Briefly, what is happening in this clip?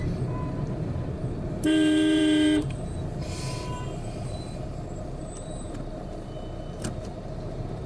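City road traffic heard from a moving vehicle: steady engine and tyre rumble.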